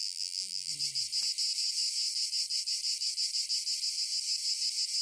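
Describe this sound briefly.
Dense chorus of insects: a steady, shrill, high buzz with a fast, even pulse that never lets up.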